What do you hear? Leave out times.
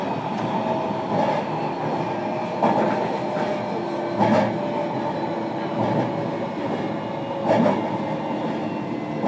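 JR Kyushu 305 series electric train running between stations, heard inside the motor car from above its brake controller: a steady rumble with electrical tones from the drive.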